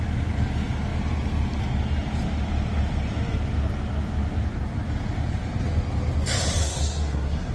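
Idling emergency vehicles' engines as a steady low rumble, with a short burst of air-brake hiss about six and a half seconds in.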